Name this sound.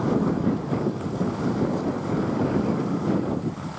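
vehicle engine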